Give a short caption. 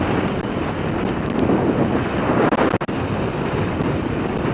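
Wind rushing over a helmet-mounted camera's microphone while skiing downhill, together with the hiss of skis sliding over packed snow.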